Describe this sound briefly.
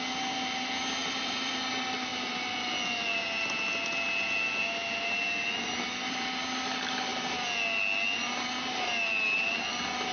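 Electric hand mixer running with its beaters in cake batter.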